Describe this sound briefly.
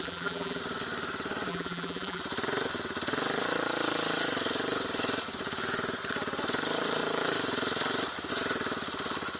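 Dirt bike engine revving up and easing off again and again as it is ridden along a rough trail, heard from a helmet-mounted camera.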